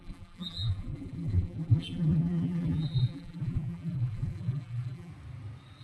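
Motorcycle running at low speed on a wet road, a steady low rumble of engine and wind on the microphone. There are a few brief high-pitched squeaks, and a sharp click about two seconds in.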